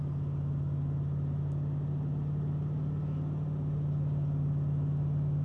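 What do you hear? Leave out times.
Steady low drone of a fire engine's pump engine running under load while a hose line flows.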